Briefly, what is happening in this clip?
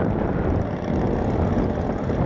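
Yamaha Wild Star cruiser's V-twin engine running steadily as the bike rides along, mixed with wind noise on the microphone.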